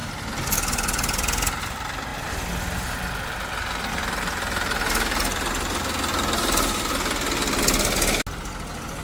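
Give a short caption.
Heavy diesel engine of farm or earth-moving machinery running.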